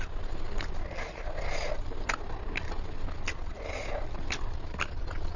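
Close-miked eating sounds from chewing a mouthful of chicken biryani: sharp wet mouth clicks and smacks several times over, over a low steady hum.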